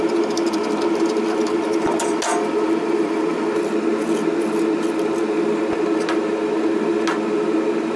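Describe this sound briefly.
Hand metalworking on thin galvanized sheet: scattered clicks of tin snips cutting.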